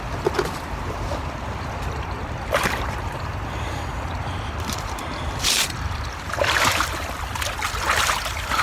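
Creek water running steadily, broken by a few sharp knocks and rustles as a jacket-bundle of geodes is handled, then sloshing from chest waders wading through the water near the end.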